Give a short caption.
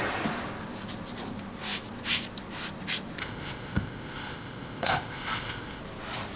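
Spatula and hands scraping, rubbing and crumbling a dry flour mixture in a glass bowl, with scattered light ticks and a few sharp clicks against the glass.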